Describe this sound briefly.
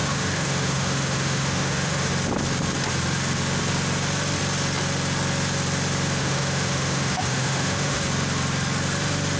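Case/Ingersoll garden tractor engine running steadily at constant throttle while powering a 6018 hydraulic backhoe digging dirt.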